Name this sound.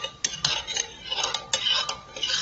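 spoon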